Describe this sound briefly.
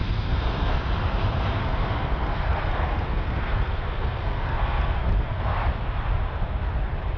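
Jet engines of a Boeing 787-9 Dreamliner rolling along the runway: a loud, steady jet rumble with a deep low end that swells a little a few times.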